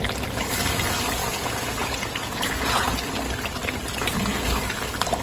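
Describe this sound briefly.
Mutton cooking in a pot in its own juices and milk.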